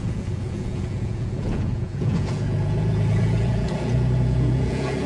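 Dodge Ram 2500's Cummins turbo-diesel engine heard from inside the cab as the truck drives along, the engine note rising as it accelerates about halfway in and stepping once more a little later.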